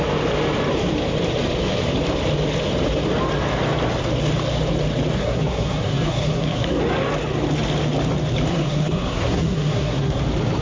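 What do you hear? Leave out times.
A large motor yacht's twin inboard engines running with a steady low rumble while the boat is manoeuvred at the dock, with water noise and some wind on the microphone.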